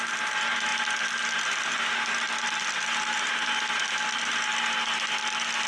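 Loaded HO-scale model coal hopper cars rolling steadily along the track: an even rolling clatter of small metal wheels with a rapid, light clicking over the rail joints and a steady faint hum.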